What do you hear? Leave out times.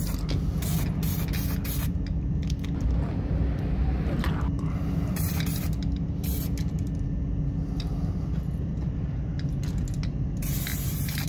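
Aerosol spray can hissing in many short bursts.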